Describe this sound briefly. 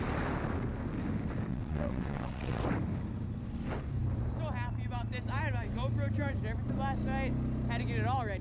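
ATV (four-wheeler) engine running as it is ridden, its pitch shifting with the throttle.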